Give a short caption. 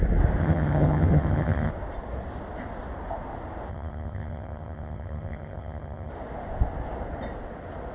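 Wind buffeting the microphone.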